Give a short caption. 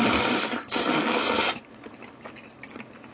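A person slurping long strips of raw salmon.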